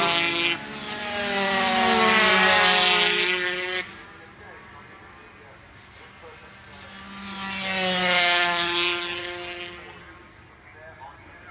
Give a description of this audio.
British Motorcycle Grand Prix 2004 ... 250 warm up ... one point stereo mic to minidisk ...